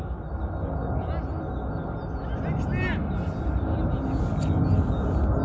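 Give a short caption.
Outdoor sideline sound of a football match: faint, distant shouts of players and spectators over a steady low rumble.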